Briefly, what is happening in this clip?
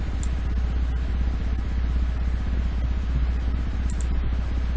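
Scattered computer keyboard key taps over a steady low hum.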